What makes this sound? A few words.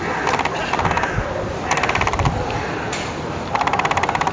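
bird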